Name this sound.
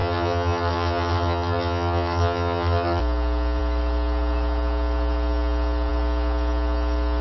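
mains hum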